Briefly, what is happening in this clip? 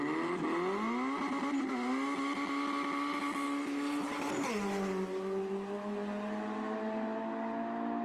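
A turbocharged Honda CRX and a 2017 Kia Stinger launching hard from a standing start, their engines revving up and dropping back several times through the gear changes.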